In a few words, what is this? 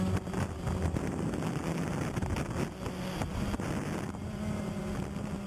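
drone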